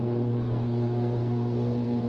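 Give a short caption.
Wings Air ATR 72's turboprop engine and six-blade propeller coming up to takeoff power, heard from the cabin.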